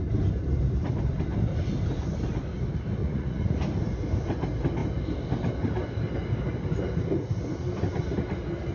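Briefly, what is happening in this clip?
MBTA HSP46 diesel locomotive passing, its engine running heavily under steady high tones.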